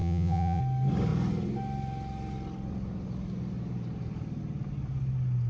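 Straight-piped Dodge Charger R/T's 5.7-litre HEMI V8 droning loudly at low speed, with a rough surge of throttle about half a second in and easing off near the end. A high beeping tone repeats in long pulses behind it.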